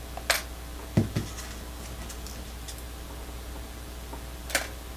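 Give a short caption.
Small plastic model locomotive parts being set into a clear plastic tub: a handful of scattered light clicks and taps.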